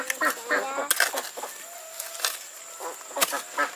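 Farmyard poultry calling: a run of short honks and squawks, with one longer held call near the middle. A few sharp knocks fall among the calls.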